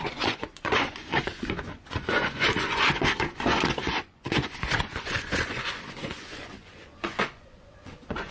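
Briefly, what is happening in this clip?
Cardboard packaging scraping and rustling while an acrylic case panel and a cardboard mailer are handled and lifted out of a shipping box, with many irregular light knocks and clacks.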